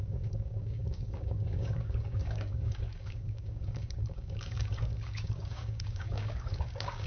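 Bathwater trickling and splashing in small irregular drips over a steady low hum.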